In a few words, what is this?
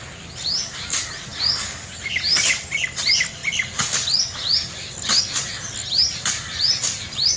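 bird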